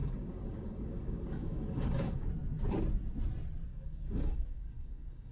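City street traffic: a steady low rumble with several louder swells of passing noise, the loudest about two and a half seconds in.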